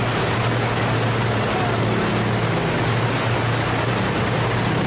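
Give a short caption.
Heavy rain pouring steadily, with the engines of passing motorcycles and cars running under it. A steady low engine drone holds through the first part.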